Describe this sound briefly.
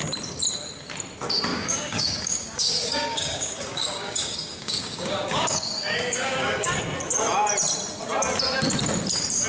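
Basketball dribbling on a gym floor during a game, with many short knocks, over indistinct voices of players and spectators. The sound echoes in a large gym.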